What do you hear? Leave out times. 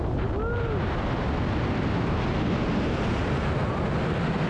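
Strong wind rushing over the camera microphone as a tandem parachute canopy is pulled into a fast, steep right-hand turn.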